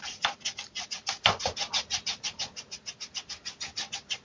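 Paintbrush working oil paint onto a canvas: a faint, fast, even scratching of short brush strokes, about six a second.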